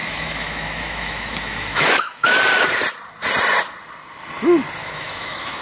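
Brass steam whistle on a small live-steam fire-tube boiler, under about 90 psi of steam, blown in three short blasts about two seconds in. Each blast is mostly a loud rush of steam with a thin high tone through it. Before the blasts there is a steady hiss of escaping steam, and a brief lower tone follows near the end.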